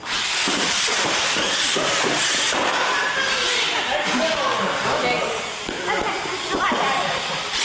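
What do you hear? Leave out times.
Radio-controlled monster trucks racing on a concrete floor.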